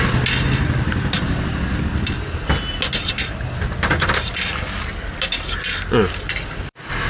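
A steel spoon stirring thick rice gruel in a stainless steel bowl, scraping and clinking irregularly against the metal.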